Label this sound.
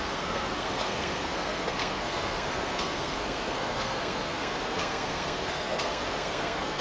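clock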